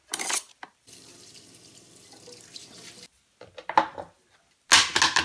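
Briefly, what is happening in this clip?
Kitchen handling sounds: several short clatters and rustles.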